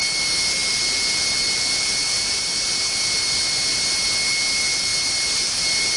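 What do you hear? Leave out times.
Table-mounted electric router running at speed: a steady high whine over a loud hiss.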